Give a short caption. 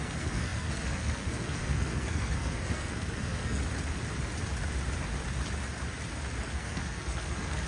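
Steady rain falling.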